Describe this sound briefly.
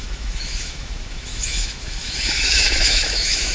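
Small RC car's sensorless brushless motor (Hobbywing 3300 kV) driven on dirt in short throttle bursts.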